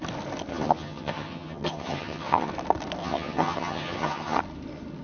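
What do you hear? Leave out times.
Wet charcoal slab dusted with dry charcoal powder being pressed and crumbled by hand in a plastic tub: soft squishing with many irregular crackles.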